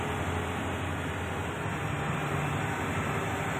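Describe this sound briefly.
Komatsu HD465-7 dump truck's diesel engine pulling the truck away at low speed, its revs climbing steadily from just above idle to about 1,700 rpm.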